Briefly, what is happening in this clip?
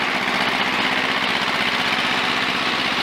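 Farm tractor's diesel engine running steadily as it pulls a harrow through a flooded paddy field.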